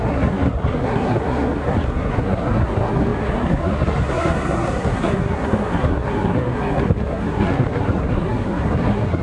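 Wind buffeting the camera microphone on a moving motorcycle: a loud, steady low rumble of wind and road noise at riding speed.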